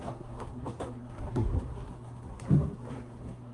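Crinkling and rustling of the plastic packaging of an MRE's pouches being handled and pulled open, an irregular run of small crackles. Two dull bumps are heard, the louder one near two and a half seconds in.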